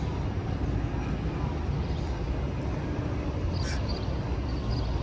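Steady low rumble of outdoor city background noise, with a faint brief high-pitched sound about three and a half seconds in.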